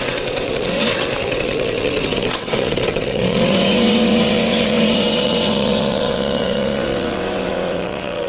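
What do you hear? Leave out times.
Birds chirping.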